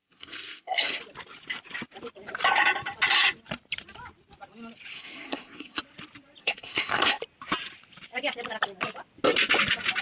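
Water splashing and sloshing in a pot, in irregular bursts, as cut fish pieces are put in and washed by hand.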